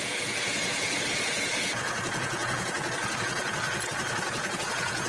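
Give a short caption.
Metal lathe running steadily, its motor and headstock drive giving a constant hum with several steady tones while it turns a metal blank.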